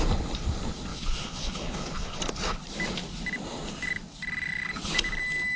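Pinpointer probe scraping through beach sand, then its high beeping alert about halfway through: short beeps coming closer together and running into a steady tone as the tip nears a buried coin.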